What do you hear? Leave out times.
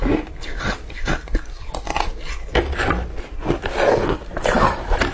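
Close-up crunching and chewing of matcha shaved ice, bite after bite in a rapid, continuous crackle of ice breaking between the teeth.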